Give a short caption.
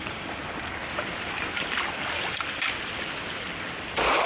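Steady rush of creek water spilling over a low weir, with a few small clicks as the pistol is handled.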